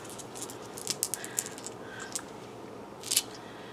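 Small items and their packaging being handled by hand: a scatter of faint light clicks and crinkles about a second in, and a short rustle near the end.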